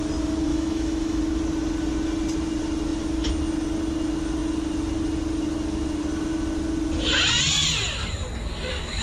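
Machine hum with a steady tone from the Okuma ARMROID robot arm and lathe. About seven seconds in, the tone drops out and servo motor whines rise and fall in pitch as the arm swings the gripper away from the chuck. A shorter whine follows near the end.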